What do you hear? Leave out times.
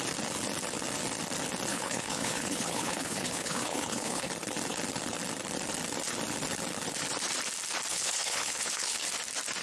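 Ground firework fountains spraying sparks with a steady rushing hiss.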